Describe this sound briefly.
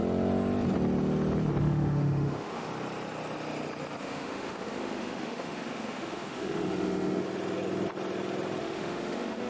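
Indian motorcycle engine under way, its revs climbing and dropping back several times through the gears, with wind rush on the microphone.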